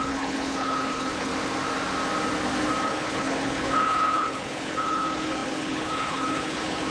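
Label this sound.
reversing alarm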